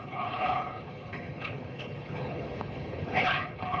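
People's voices calling out at the start and again near the end, over a steady rushing background noise, with a couple of faint clicks in between.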